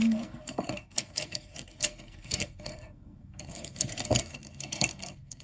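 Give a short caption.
Wooden watercolour pencils being handled and tried out on paper: many short irregular clicks and scratchy strokes.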